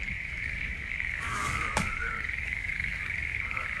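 Steady, high trilling chorus of jungle ambience, with a single sharp click about two seconds in.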